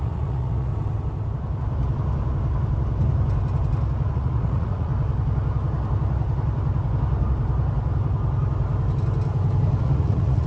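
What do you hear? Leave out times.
Engine and road noise inside a semi-truck cab at highway speed: a heavy, steady low drone.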